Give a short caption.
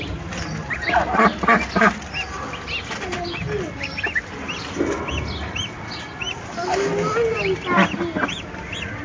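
Goslings peeping faintly and often while they feed, with a few short, sharper sounds standing out.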